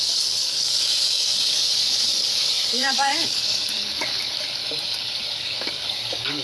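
Raw mutton pieces sizzling in hot mustard oil with fried onion and garlic in an aluminium pot: a steady frying hiss that eases a little after about three seconds, with a few light clicks of meat and pot.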